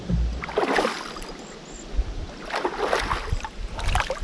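Water splashing around a kayak in a few short bursts, about a half, two and a half and three and a half seconds in, as a hooked smallmouth bass is fought close to the boat.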